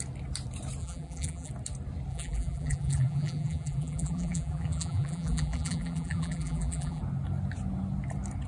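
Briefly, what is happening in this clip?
A cat chewing wet cat food from a plate, with many small wet clicks.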